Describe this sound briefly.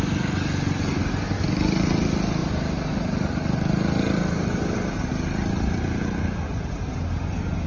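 Car engine idling with a steady low rumble, over outdoor background noise.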